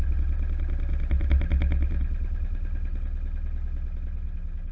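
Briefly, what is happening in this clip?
Sailboat's inboard engine running steadily under way, a low rumble with an even pulse.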